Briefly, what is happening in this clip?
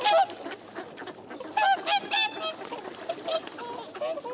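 Whooper swans calling.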